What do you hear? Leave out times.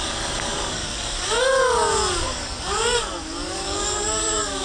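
Small quadcopter's electric motors and propellers buzzing in flight, the whine swooping up and down as the throttle is punched and cut during flips.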